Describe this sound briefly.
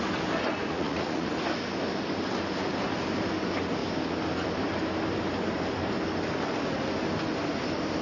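Liebherr 954 long-front demolition excavator working, its six-cylinder 10.5-litre diesel running steadily under hydraulic load, with the grinding and crunching of concrete being torn down. A couple of sharp cracks stand out from the steady noise.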